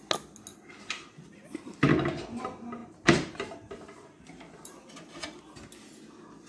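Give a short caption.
Kitchen cabinet being handled: a few light knocks.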